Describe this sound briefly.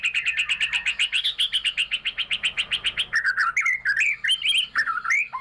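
White-rumped shama (murai batu) singing.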